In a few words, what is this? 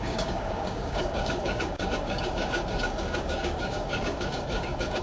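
wok cooking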